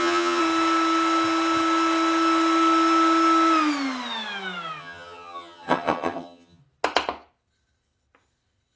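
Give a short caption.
Trim router running at full speed in a router table, a steady high whine while a wooden workpiece is pushed across the bit on a push-block sled, cutting a slot.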